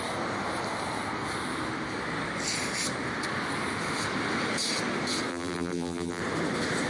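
Steady vehicle and road noise, with a few short clatters around two and a half and four and a half seconds in.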